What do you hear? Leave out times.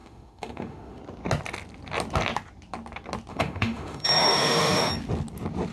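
Cordless screw gun driving screws into a plastic office-chair armrest.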